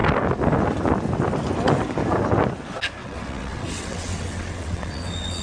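Scooter wheels rolling over rough asphalt: a loud rumbling hiss that drops to a quieter, steady roll about three seconds in. A brief high squeal comes near the end.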